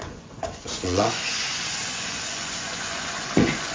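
Pieces of pre-cooked chicken breast tipped into a pot of hot oil and fried onions start sizzling about a second in, then sizzle steadily. Two sharp knocks come near the end.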